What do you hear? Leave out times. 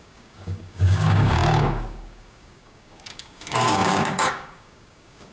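An old wooden cupboard being handled: a few light knocks.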